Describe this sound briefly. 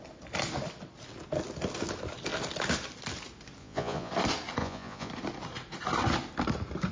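A cardboard retail box of 2022 Bowman baseball cards being torn open by hand: irregular ripping and crinkling of cardboard and wrapping.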